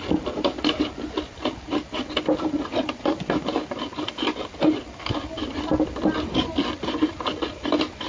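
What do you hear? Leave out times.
Thin plastic water bottle crackling and crinkling as it is handled and cut through with scissors.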